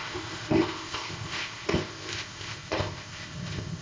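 Wooden spatula stirring diced vegetables and fresh spinach in a frying pan, knocking against the pan about once a second over a light sizzle of frying.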